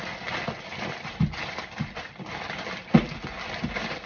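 Plastic zip-top freezer bag crinkling as seasoned chicken drumsticks are tossed around inside it, with soft irregular thuds of the pieces, the loudest about three seconds in.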